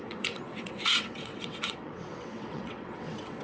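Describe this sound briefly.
Scattered light clicks and taps of painted sheet-metal parts of a Lionel 3656 cattle corral being handled and fitted together.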